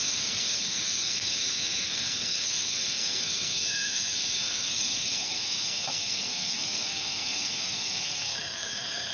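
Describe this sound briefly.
Steady, high-pitched chorus of forest insects.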